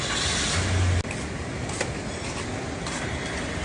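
Outdoor street traffic noise: a steady rumble of passing vehicles, with a brief low hum just before a second in.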